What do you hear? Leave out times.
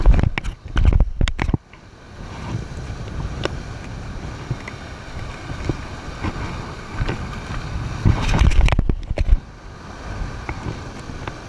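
Strong wind buffeting the camera microphone over the steady wash of surf against jetty rocks, with four brief loud blasts.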